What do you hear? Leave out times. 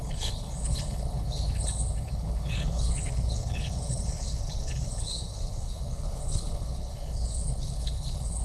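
Outdoor ambience.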